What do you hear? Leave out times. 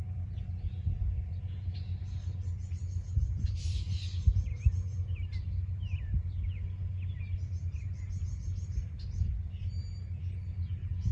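Songbirds chirping and trilling, short calls and quick rapid trills coming again and again, over a steady low rumble.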